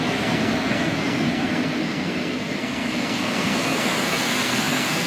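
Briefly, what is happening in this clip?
MÁV class V43 "Szili" electric locomotive arriving with an InterCity train and passing close by.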